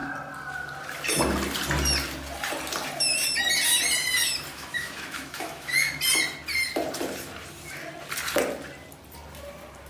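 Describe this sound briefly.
Rats trapped in a plastic bucket of water squeaking again and again in short high chirps, with splashing and scrabbling against the bucket as they thrash about.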